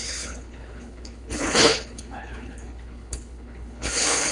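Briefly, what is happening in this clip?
A person slurping instant ramen noodles.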